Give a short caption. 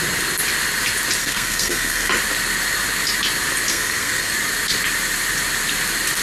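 Gram-flour pakora fritters frying in oil in a frying pan: a steady, gentle sizzle with scattered small pops and crackles. The cook judges the oil not yet fully hot.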